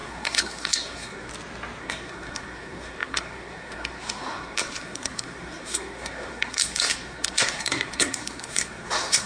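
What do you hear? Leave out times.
Small handling sounds of a CR2032 coin-cell blister pack being opened: scattered clicks and crinkles of the plastic and card backing.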